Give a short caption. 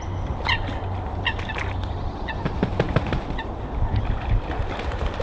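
Waterfowl calling.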